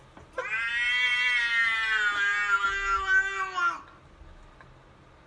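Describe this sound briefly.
Domestic cat meowing.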